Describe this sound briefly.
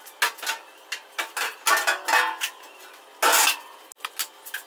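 Irregular metallic clinks and clanks of hand tools against the metal panels and parts of an air-conditioning outdoor unit being dismantled.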